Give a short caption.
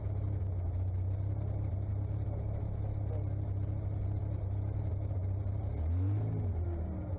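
The 1959 Daimler Ferret armoured scout car's Rolls-Royce B60 six-cylinder petrol engine idling steadily.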